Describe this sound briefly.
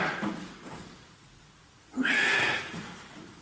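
A man breathing hard under exertion.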